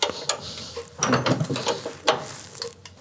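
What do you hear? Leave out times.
Hand tool clicking and clattering against metal fittings while the motorcycle's spotlights are being wired and mounted.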